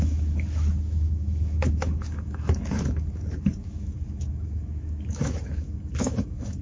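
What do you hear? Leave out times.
Mud crabs with tied claws shifted by hand in a plastic tub: scattered knocks and scrapes of shell against shell and against the tub, over a steady low motor hum.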